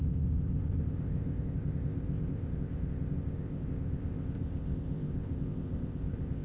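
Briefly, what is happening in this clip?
Airliner cabin noise on final approach: a steady rumble of engines and airflow.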